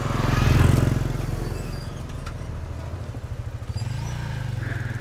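Motorcycle engine running close by, swelling to its loudest about half a second in as it passes, then running on at a steadier, lower level.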